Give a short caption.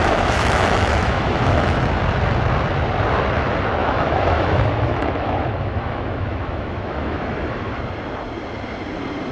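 Twin Pratt & Whitney F100 turbofans of a USAF F-15E Strike Eagle running in afterburner on takeoff and climb-out: a loud, steady jet noise.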